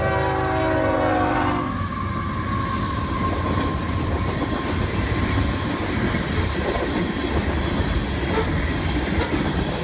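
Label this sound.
freight train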